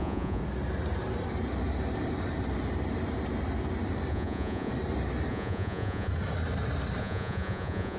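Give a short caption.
Steady rumble of airflow and engines inside the cabin of a Boeing 757-200 in flight.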